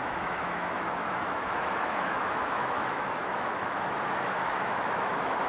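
City street traffic: a steady rush of passing cars and engines, swelling slightly louder toward the end.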